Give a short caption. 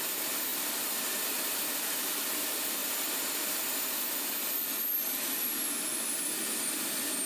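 Model jet turbine running on diesel on a thrust test stand, spooling up under its ECU's start and calibration sequence.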